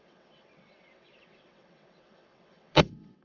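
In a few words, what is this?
rifle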